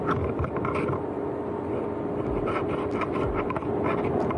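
Ford Bronco driving over rough ground: a steady engine hum under constant rattling, creaking and knocking of the vehicle over the terrain.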